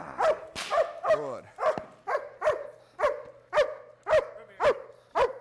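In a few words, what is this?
dog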